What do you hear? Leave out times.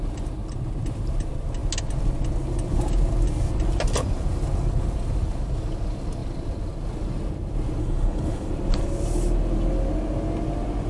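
Car cabin noise picked up by a windscreen dashcam while driving: a steady low engine and tyre rumble.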